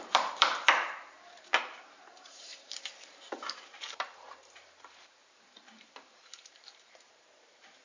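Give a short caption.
A metal knife and spatula cut through baked moussaka and scrape against a metal baking tray.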